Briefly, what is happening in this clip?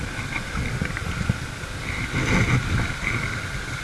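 Kayak paddle dipping into calm sea water, with wind rumbling on the camera microphone.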